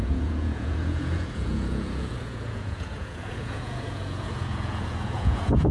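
Small Honda dual-sport motorcycle's single-cylinder engine running as it approaches and rides onto the driveway, with a brief loud burst of engine noise near the end.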